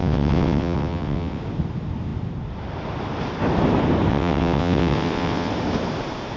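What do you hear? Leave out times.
Small Pacific Ocean waves breaking and washing up a sandy beach, the surf rising and falling in irregular surges.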